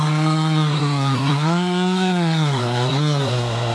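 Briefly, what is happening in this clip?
Two-stroke chainsaw cutting through logs.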